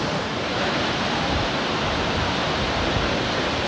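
Waterfall: a steady, even rush of water falling down a cliff.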